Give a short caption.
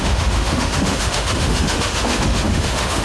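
Durango & Silverton narrow-gauge steam train running, heard from an open passenger car: a steady, even clacking rhythm over a continuous rushing noise.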